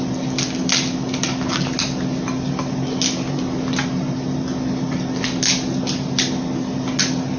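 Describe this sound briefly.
Snow crab legs being cracked and picked apart by hand: scattered sharp cracks and clicks of shell, with eating sounds, over a steady low hum.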